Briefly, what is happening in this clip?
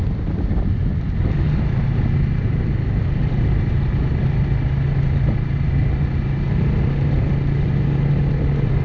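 Bristol 250 Classic motorcycle engine running at a steady cruise, mixed with wind and road noise at the bike-mounted microphone.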